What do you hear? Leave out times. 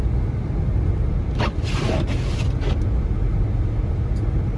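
Steady low rumble of tyre and road noise inside a car's cabin while driving on a snow-covered road.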